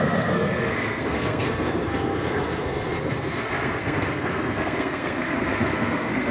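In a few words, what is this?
motor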